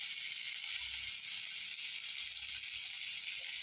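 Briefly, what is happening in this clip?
Crabs frying in oil in a wok, a steady sizzle.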